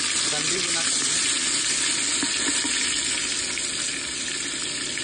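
Hot oil sizzling in a clay handi pot as handfuls of marinated mutton and onion are dropped in. There are a few sharper crackles about two and a half seconds in.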